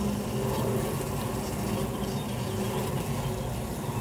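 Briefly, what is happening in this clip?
Honeybee colony humming inside the hive, a dense, steady buzz picked up close by a microphone placed among the combs.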